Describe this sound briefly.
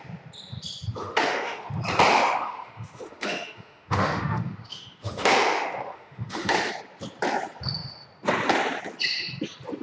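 A squash rally: the ball is smacked by rackets and cracks off the court walls in a quick, uneven run of sharp hits, with short high squeaks of shoes on the wooden floor.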